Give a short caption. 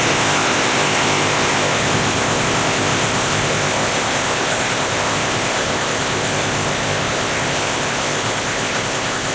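Continuous rush of wind over an onboard camera on a Formula One air racer in flight, with the steady low drone of its Continental O-200 engine underneath. The sound stays even, with no change in pitch or level.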